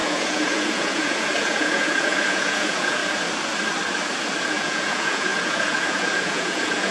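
Steady outdoor ambient hiss with a faint, steady high-pitched tone running through it.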